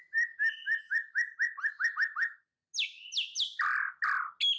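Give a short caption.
White-rumped shama singing: fast runs of short, repeated whistled notes.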